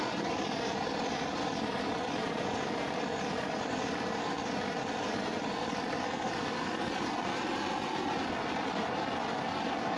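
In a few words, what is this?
blowtorch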